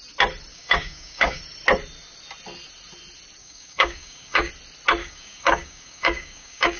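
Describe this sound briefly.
A hammer striking a chisel into a wooden house pillar to cut a mortise hole.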